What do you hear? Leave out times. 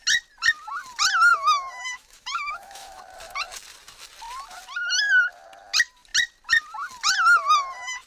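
Black puppies crying in distress from the bottom of a dry well.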